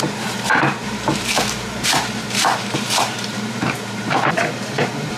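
A knife chopping on a cutting board in single strokes about every half second, with a brief hiss at the very start.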